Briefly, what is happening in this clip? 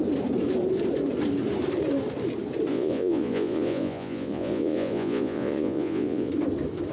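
Domestic pigeons cooing, many low coos overlapping without a break.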